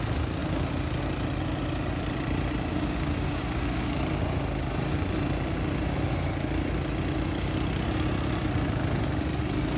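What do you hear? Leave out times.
ATV (quad bike) engines running steadily, with an even drone and no revving.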